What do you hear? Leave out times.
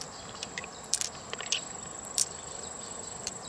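A steady high insect drone, with scattered sharp clicks of pearls knocking together and against shell as they are picked out of freshwater mussels into a palm.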